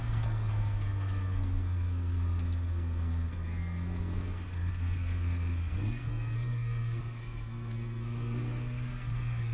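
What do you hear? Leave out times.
Turbocharged KA four-cylinder engine of a Nissan 240SX heard from inside the cabin, first running at a steady pitch.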